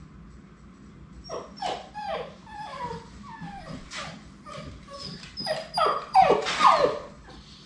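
Labrador Retriever puppy whimpering: a run of about a dozen short, high calls, each falling in pitch, getting louder toward the end.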